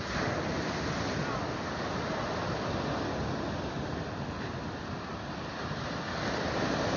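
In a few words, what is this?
ocean waves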